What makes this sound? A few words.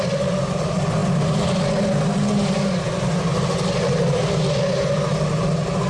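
car interior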